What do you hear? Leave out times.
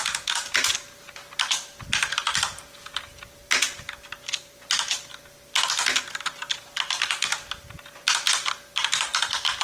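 Computer keyboard typing.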